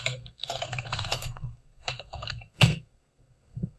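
Typing on a computer keyboard: a quick run of keystrokes, then one louder single keystroke about three seconds in, and a faint click just before the end.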